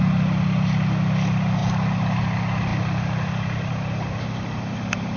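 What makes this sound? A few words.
aircraft engine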